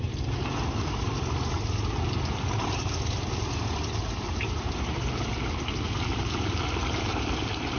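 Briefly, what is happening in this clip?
Water sprinkling steadily from the rose of a plastic watering can onto the leaves of young seedlings.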